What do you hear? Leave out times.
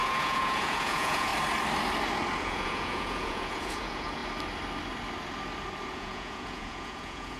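Class 166 diesel multiple unit's underfloor diesel engines running as the train passes close and draws away, with a high whine whose pitch drops as it goes past.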